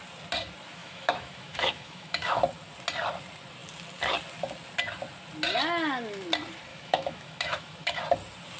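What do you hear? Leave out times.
Spatula stirring and scraping ground pork, tofu and oyster sauce in a sizzling pan.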